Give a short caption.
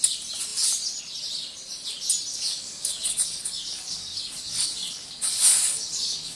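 Many small birds chirping in a continuous, busy chorus.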